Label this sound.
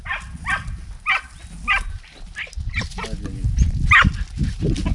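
dog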